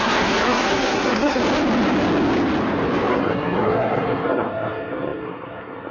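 Jet noise from a Rafale M's twin Snecma M88 turbofans running with afterburner lit during a display pass. It is loud and full at first, then from about halfway on it grows duller and a little quieter as the jet pulls away.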